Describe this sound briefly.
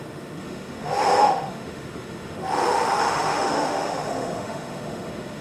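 A man breathing audibly during a paced deep-breathing exercise.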